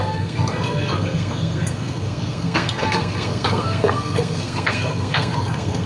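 Metal ladle stirring a pot of fish sarsiado broth, with scattered sharp clinks and scrapes against the pot over a steady low hum.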